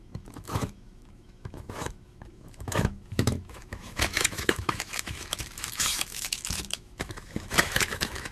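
The cardboard top of a Topps Museum Collection hobby box being pulled and torn open by hand. A few separate handling knocks come first, then a dense run of cardboard tearing and crinkling from about four seconds in.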